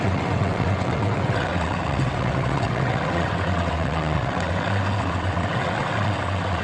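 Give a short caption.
Pulling tractor engine running as a steady low drone that shifts in pitch.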